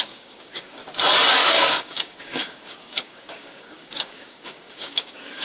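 Rotary cutter drawn through a layer of fiber fill on a cutting mat: one hissing pass lasting about a second, starting about half a second in. Scattered light clicks and taps come from the cutter and ruler being handled.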